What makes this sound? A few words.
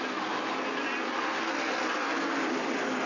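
race cars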